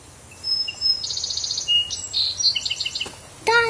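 Songbirds chirping and trilling in a series of short, high calls and quick repeated notes. A voice starts speaking near the end.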